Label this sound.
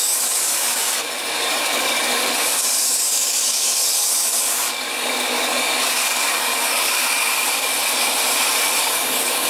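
belt sander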